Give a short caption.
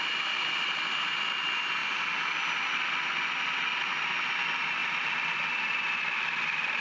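Cuisinart food processor motor running steadily on low, its dough blade kneading bread dough in the bowl.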